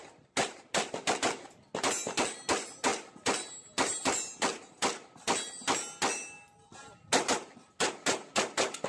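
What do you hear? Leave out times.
Rapid pistol fire from a 9mm Major compensated open gun: fast strings of sharp shots, many in quick pairs.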